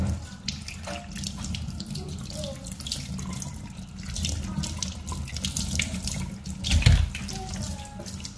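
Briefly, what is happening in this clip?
Kitchen tap running into a stainless steel sink while bell peppers are rinsed and turned under the stream, with splashing and handling knocks.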